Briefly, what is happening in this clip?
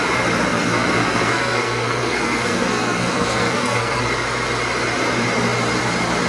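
Dyson Ball Animal upright vacuum cleaner running steadily as it is pushed back and forth over carpet, its motor giving a thin, high, steady whine over the rushing airflow.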